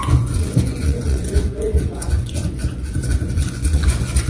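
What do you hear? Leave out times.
Close-miked chewing of a mouthful of food, a continuous wet, scratchy crunching.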